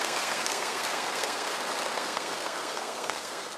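A large seated audience applauding, the clapping slowly dying away near the end.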